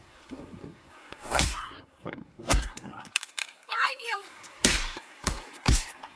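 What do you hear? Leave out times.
Fist-fight hits: about seven sharp punch and whack impacts, spaced irregularly.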